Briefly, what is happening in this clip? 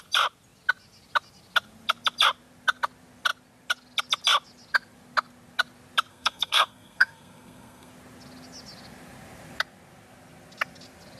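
Caged male red-legged partridge decoy calling.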